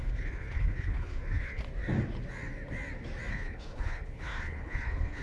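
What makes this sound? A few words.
crow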